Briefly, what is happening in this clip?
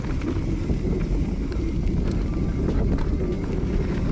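Mountain bike rolling fast down a dirt-and-gravel singletrack: a steady rush of tyre and trail noise with frequent knocks and rattles from the bike over rough ground.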